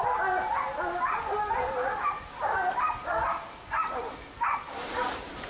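Hunting dogs baying on the trail of a wild boar, short yelping cries coming several a second and overlapping. A short rustle about four and a half seconds in.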